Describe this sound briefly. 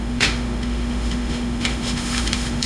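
Sharp clicks and snaps of trading cards being handled.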